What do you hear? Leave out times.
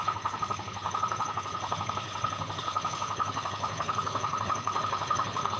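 A small machine's motor running steadily with a rapid, even pulsing.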